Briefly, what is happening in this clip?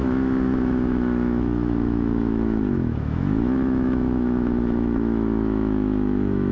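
KTM Duke 690 single-cylinder engine, with an Akrapovic exhaust and a decat link, heard from the saddle while riding. Its pitch rises and drops through gear changes.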